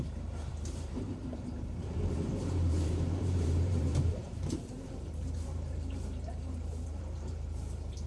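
Motorboat engine running at idle with a steady low hum. About two seconds in it grows louder for roughly two seconds, with water churning, then settles back to idle. A few light knocks are heard along the way.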